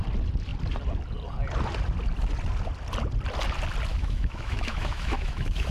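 Water splashing as a hooked fish thrashes at the surface beside the boat and is scooped into a landing net, in short irregular splashes. Under it runs a steady low rumble of wind on the microphone and the boat.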